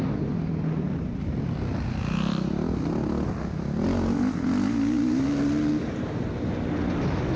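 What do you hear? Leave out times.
Motocross dirt bike engine heard from the bike itself, racing at hard throttle, its pitch climbing and dropping over and over through the straights and corners.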